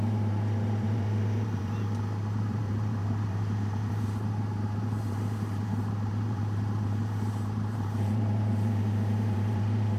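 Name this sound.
engine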